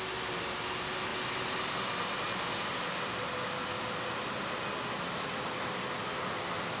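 Interior running noise of a Turin Metro Line 1 VAL 208 driverless rubber-tyred train cruising through the tunnel: a steady rush with a faint whine that steps up in pitch about three seconds in.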